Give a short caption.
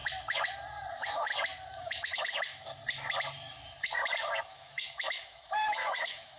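Common quail calling over and over.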